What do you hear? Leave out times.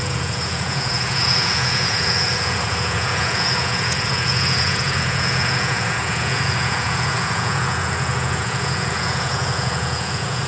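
Steady high trilling of field insects over the low, even drone of Palesse GS12 combine harvesters working in the distance.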